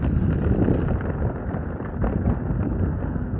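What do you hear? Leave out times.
Mountain bike riding down a dirt bike-park trail: tyres rolling over rough ground with frequent rattles and knocks from the bike, under steady wind rumble on the microphone.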